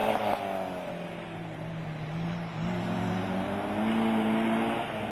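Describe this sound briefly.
Modified Group H slalom car's engine revving hard and dropping again over and over as it is driven through the cone course, its revs rising and falling with each gear change and turn.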